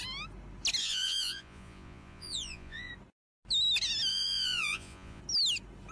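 Palm civet (musang) giving a series of shrill calls that slide down in pitch, with short falling chirps between them. The sound drops out briefly a little past halfway, then the calls carry on.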